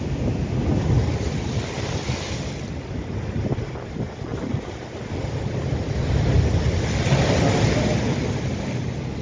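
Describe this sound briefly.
Storm surf whipped up by a cyclone, breaking and washing over rock boulders, with strong wind buffeting the microphone as a steady low rumble.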